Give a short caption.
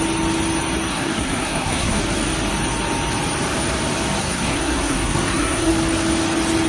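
Pulp-moulding production line machinery running: electric motors, gear reducers and slurry pumps making a loud, steady hum with a low droning tone, mixed with wet pulp slurry pouring off a screen into a tank.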